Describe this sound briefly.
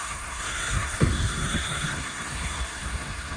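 Cordless drill spinning a foam buffing pad against a plastic headlight lens, buffing in plastic polish as the last step of a headlight restoration.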